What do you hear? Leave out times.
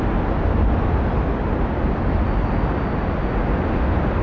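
Steady outdoor city ambience: a low rumble of distant traffic.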